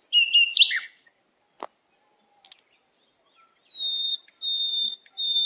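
Birds chirping: a few quick high chirps and slides near the start, then a steady high whistled note repeated in short phrases, about two a second, from about four seconds in.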